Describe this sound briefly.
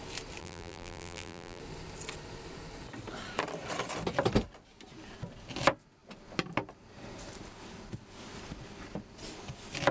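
Food-preparation clatter: a string of short knife clicks and scrapes on food and a wooden board, with light clinking of metal utensils and skewers.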